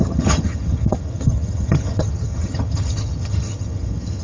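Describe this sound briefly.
Light clicks and taps of a screwdriver and parts being handled in a scooter's engine bay.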